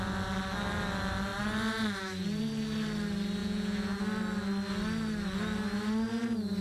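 The four brushless motors and propellers of a DJI F450 quadcopter, heard from a camera mounted on the frame: a loud, steady hum whose pitch wavers up and down as the motors change speed while it flies low.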